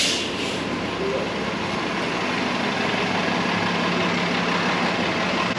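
A shuttle bus's engine idling at the stop, a steady low hum, after a short burst of air hiss at the start.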